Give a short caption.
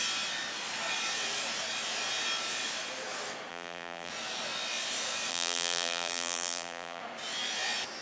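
Long knife sawing and scraping through a raw bluefin tuna loin, a rasping noise in long stretches broken by short pauses.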